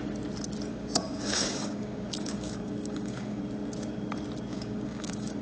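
A hand pressing and spreading dough in a metal cake pan: soft rubbing and squishing, with one sharp click of the pan about half a second in and a few small ticks, over a steady low hum.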